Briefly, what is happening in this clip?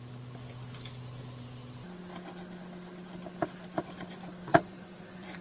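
Metal parts clinking and being handled as an angle grinder's gear head is fitted to a cordless drill.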